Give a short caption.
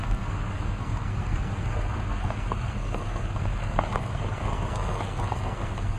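Pickup truck engine running steadily with a low hum, with gravel crackling and crunching throughout.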